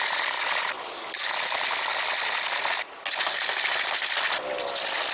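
Large gyuto kitchen knife's steel blade ground flat-side-down on a wet #120 coarse whetstone: a gritty scraping in four long strokes of about a second and a half, with brief pauses between them. The blade's back is being ground down to bring the hard steel core out to the edge.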